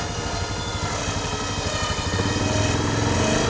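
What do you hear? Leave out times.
Yamaha Kodiak 450 ATV's single-cylinder engine running steadily.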